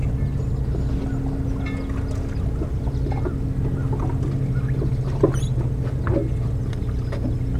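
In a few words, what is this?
boat engine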